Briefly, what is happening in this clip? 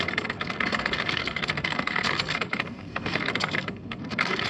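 Rough rushing noise of wind and water on a sailboat under way, with a rapid crackly texture.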